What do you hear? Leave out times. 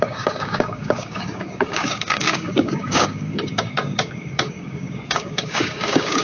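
Irregular sharp clicks and knocks, with a few short scuffs, as a parked small motorcycle is handled, its engine not running.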